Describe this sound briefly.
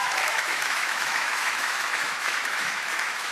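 Audience applauding in a large hall.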